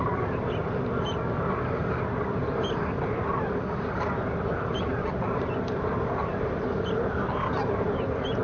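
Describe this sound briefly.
A flock of demoiselle cranes calling, a steady dense chorus of many overlapping calls, with scattered high chirps of small birds over it.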